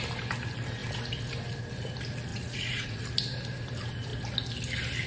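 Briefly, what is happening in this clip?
Water running from a bathroom sink tap, uneven and splashing, over a steady low hum, with a few small clicks.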